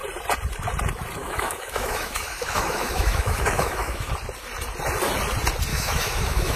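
Wind buffeting the microphone in gusts, over wet sloshing and squelching of mud and water as baby elephants roll in a muddy pond.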